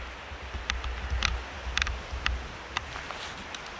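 Wind buffeting a hand-held camera's microphone as a low rumble, heaviest in the first half, while the person holding it walks. A scatter of light, irregular clicks runs through it.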